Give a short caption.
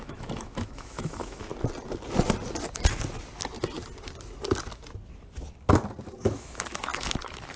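Plastic wrap crinkling and tearing as it is peeled off a new brake rotor, along with handling of its cardboard box.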